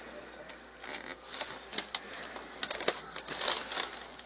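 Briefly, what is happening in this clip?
Christmas wrapping paper crinkling and rustling as a gift box is wrapped and its sides folded and pressed down.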